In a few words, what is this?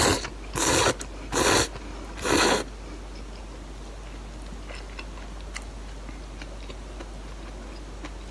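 eating noodles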